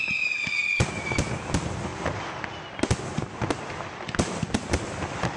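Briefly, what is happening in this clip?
Fireworks display: a dense run of sharp bangs and pops from aerial shells bursting overhead, at uneven spacing.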